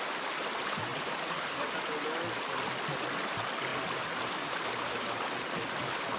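River water flowing with a steady, even rushing.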